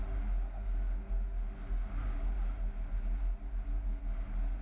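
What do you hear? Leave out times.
Cab noise of a Class 186 TRAXX electric locomotive running light engine: a steady deep rumble with a constant machine hum.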